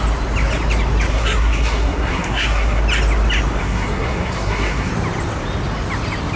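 Birds chirping: many quick, high chirps that thin out about four and a half seconds in, over a faint steady low hum of street ambience.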